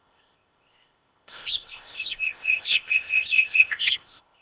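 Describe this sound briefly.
House sparrow chirping: quick runs of short, repeated chirps broken by brief silences.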